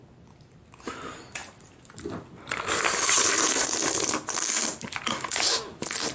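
Plastic snack-pouch wrapper crinkling as it is handled and crumpled: a few light rustles, then loud, uneven crackling from about two seconds in.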